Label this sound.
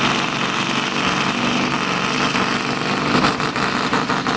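truck engine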